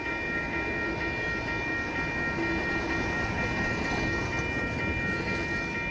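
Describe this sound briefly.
Union Pacific intermodal freight train's container cars rolling past: a steady rumble and rattle of steel wheels on the rails, with a steady high-pitched tone over it.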